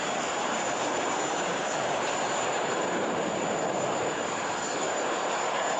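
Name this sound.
jet airliner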